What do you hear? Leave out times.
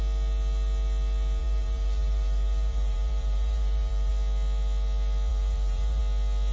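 A loud, steady electrical hum with a buzzing edge, unchanging in pitch.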